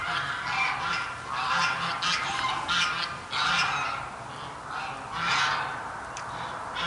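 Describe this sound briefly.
Geese honking over and over in short, irregularly spaced calls.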